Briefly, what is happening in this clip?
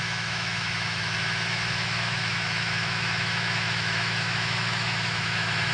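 John Deere 8200 tractor's six-cylinder diesel running steadily as it works across the field with a mounted plough, a constant low engine note that slowly grows a little louder.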